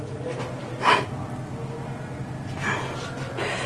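A person breathing out hard, winded from heavy lifting: one short, sharp exhale about a second in and a softer one near three seconds. A steady low hum runs underneath.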